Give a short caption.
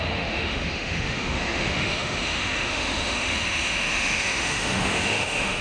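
Twin-engine Delta jet airliner on low landing approach, flying directly overhead.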